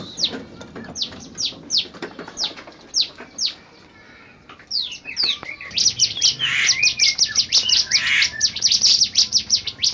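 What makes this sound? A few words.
prinia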